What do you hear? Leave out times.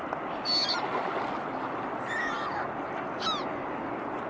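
Gulls and ducks calling at intervals: short, scattered high calls over a steady background noise.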